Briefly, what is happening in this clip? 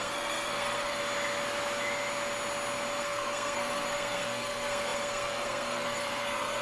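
Stick vacuum cleaner running steadily with a high motor whine over a rushing hiss, sucking up clumps of cut hair from a hard floor.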